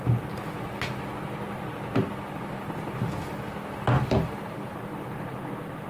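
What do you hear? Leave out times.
Handling noise: a few short, soft knocks and taps over a steady low hum.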